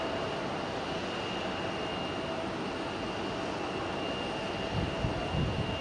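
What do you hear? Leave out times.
Bombardier CRJ200's twin rear-mounted GE CF34 turbofans on final approach to landing: a steady jet noise with a high whine held throughout.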